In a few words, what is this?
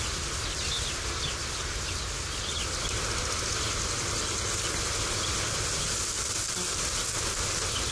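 background noise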